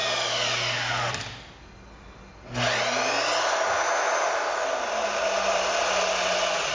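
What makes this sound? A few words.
press-fitting tool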